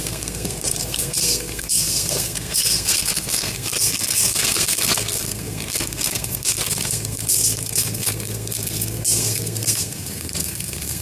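Thin plastic bag crinkling as soft ginger-garlic paste is squeezed out of it onto a steel plate, with irregular crackles throughout.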